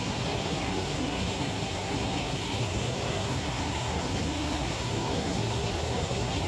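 Rain-swollen muddy floodwater rushing along a drainage channel through broken culvert pipes: a steady, unbroken rush of water.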